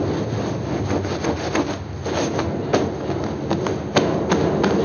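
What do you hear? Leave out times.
Stiff-bristled push broom scrubbing a foam-covered wet rug on a tiled floor.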